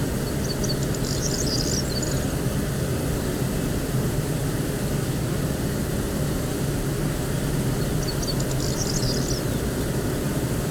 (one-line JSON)
{"title": "Green Ln, Malton, UK - bee hives ...", "date": "2020-06-26 06:45:00", "description": "bee hives ... dpa 4060s clipped to bag to Zoom H5 ... details as above ... as was leaving a sprayer arrived and doused the beans with whatever dressing it was spraying ... no idea what effect would have on the bees or hives ..?", "latitude": "54.13", "longitude": "-0.56", "altitude": "105", "timezone": "Europe/London"}